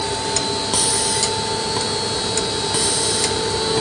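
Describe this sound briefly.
Plastic-pellet dryer and blender running: a steady machine hum with a high whine.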